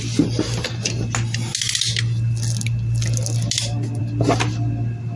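A box cutter being handled and worked against a sealed cardboard phone box: a quick run of sharp clicks about two seconds in, with scattered clicks and short scrapes before and after. A steady low hum runs underneath.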